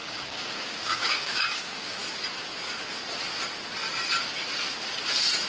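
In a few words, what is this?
shrinker-stretcher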